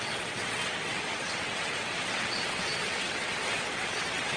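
Steady rain falling outside, an even hiss with no breaks.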